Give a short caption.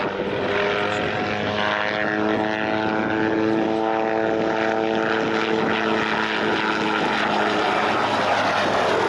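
MD 500 light helicopter flying display manoeuvres: its turboshaft engine and rotor blades run loud and steady, the pitch of their hum sliding down and back up as it swings toward and away.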